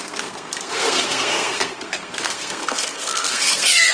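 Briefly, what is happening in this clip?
Clear plastic packaging bag crinkling and a cardboard box rustling as hands pull the packed items out, a steady run of crackles and scrapes.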